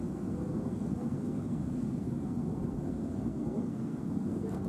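Boeing 737-800 on final approach, heard inside the cabin: a loud, steady low rumble of engines and airflow.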